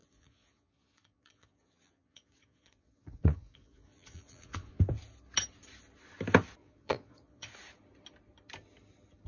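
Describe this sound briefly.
Scattered metal clinks and knocks of an Allen key and loose tools being handled against the metal barrel housing of a Makita HM1307C demolition hammer while its bolts are undone.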